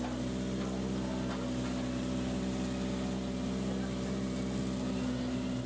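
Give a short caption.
BR Standard Class 7 steam locomotive standing, with escaping steam hissing over a steady droning hum.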